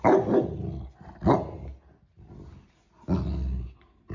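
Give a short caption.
A black terrier and a Scottish terrier play-fighting: four loud growling barks.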